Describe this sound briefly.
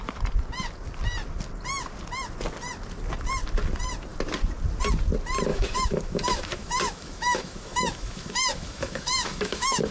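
Water pouring and splashing from a plastic jerrycan while a bowl is rinsed, with scattered knocks of the bowl on rock.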